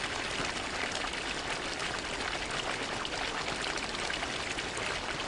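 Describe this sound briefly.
Fountain water splashing and pouring steadily into its basin, an even rush with fine droplet patter.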